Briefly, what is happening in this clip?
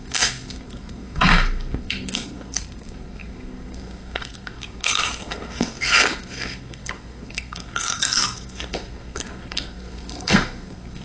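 Cooked snow crab legs cracked and broken apart by hand, a scattered series of sharp shell cracks, with chewing of seafood in between.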